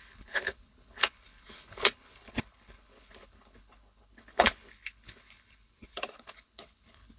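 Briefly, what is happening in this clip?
Plastic clicks, snaps and knocks from a 2011 Mercedes-Benz ML350 center console armrest latch being worked and pried out by hand, at irregular intervals, a few much louder than the rest. The latch is not locking because its spring has popped off.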